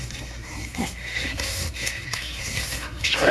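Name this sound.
roar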